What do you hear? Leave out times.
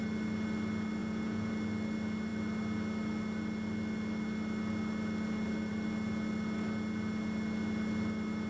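BEKO WMY 71483 LMB2 washing machine's ProSmart Inverter motor and drum spinning at high speed in the final spin of a rinse cycle: a loud, steady hum.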